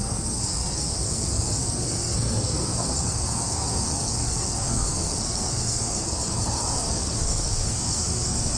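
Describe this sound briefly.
A steady high-pitched chorus of insects.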